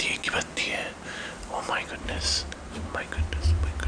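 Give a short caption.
Soft whispering with many small clicks and handling noises.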